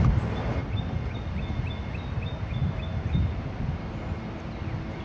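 A bird calling in a quick series of short, high chirps, about three a second, over a steady rushing background of wind and water.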